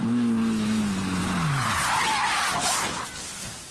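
Rally car engine running hard, its revs dropping away over about a second, then loud tyre-skid noise for about a second and a half as the car slides, fading near the end.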